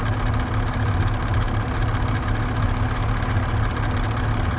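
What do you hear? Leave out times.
The Detroit Diesel Series 40 straight-six diesel of a 2001 New Flyer D40LF transit bus idling steadily.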